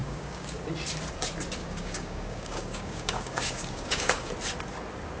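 Feet shuffling and scuffing on a stone patio and clothing rustling as two people grapple in a clinch, with a few short sharp clicks over a steady low hum.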